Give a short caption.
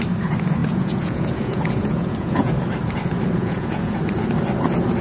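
Dogs walking on a leash along a concrete sidewalk: many small ticks of claws and steps on the concrete over a steady low rustle.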